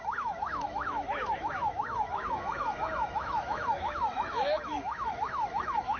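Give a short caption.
A siren sounding.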